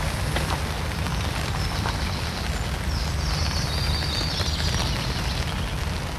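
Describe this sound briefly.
Steady rain falling, a continuous even hiss, with a few short high chirping phrases now and then.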